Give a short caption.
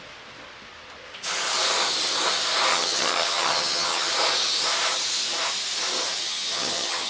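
Air-fed spray gun hissing as it sprays a finish coat onto wood.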